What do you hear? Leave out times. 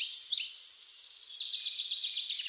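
Small songbirds calling.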